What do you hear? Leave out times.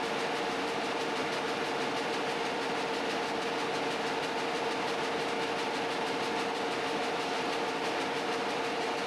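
Rotary newspaper printing press running at a steady speed: a constant mechanical drone with a few steady hum tones and no change in pace.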